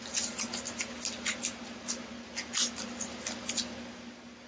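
Yellow masking tape being peeled off a painted metal panel: faint, crisp crackling ticks, with one sharper snap nearly three seconds in, dying away after about four seconds.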